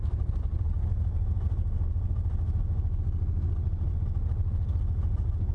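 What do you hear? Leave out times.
Cessna T-41's 210 hp Continental IO-360 engine and propeller running steadily at low taxi power, heard from inside the cabin.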